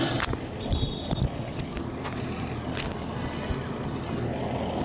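Spectators murmuring around an outdoor football pitch over a steady low engine hum, with two sharp knocks a little after a second in.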